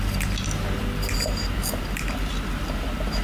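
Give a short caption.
Fingers pressing and firming potting soil into a small terracotta pot: faint crunching with scattered small clicks.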